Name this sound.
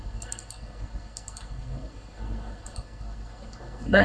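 computer mouse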